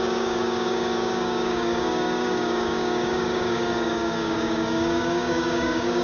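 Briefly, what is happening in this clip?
XHover 230 mini quadcopter's motors and propellers whining steadily, heard up close through its onboard camera.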